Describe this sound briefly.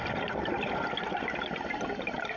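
Scuba breathing through a regulator underwater.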